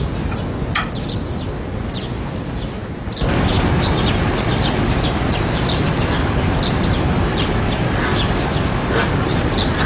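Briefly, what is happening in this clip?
Small birds chirping over a steady background hiss, many short chirps all through.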